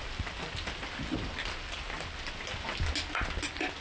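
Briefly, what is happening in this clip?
Steady rain falling, with many individual drops ticking on nearby surfaces, and a few brief low rumbles.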